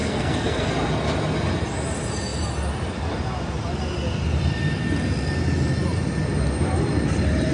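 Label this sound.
tram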